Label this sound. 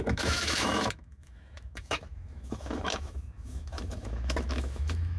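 impact driver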